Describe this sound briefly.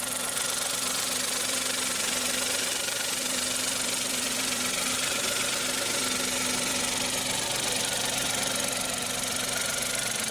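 Kia Picanto 1.0-litre G3LA three-cylinder petrol engine idling steadily, heard close up with the bonnet open.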